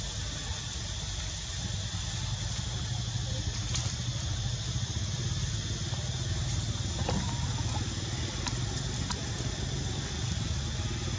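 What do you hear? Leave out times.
Steady low engine-like drone with a constant hiss above it.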